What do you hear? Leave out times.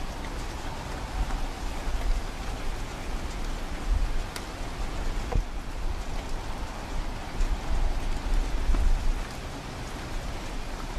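Steady rain falling, an even hiss, with a low rumble underneath that swells and fades.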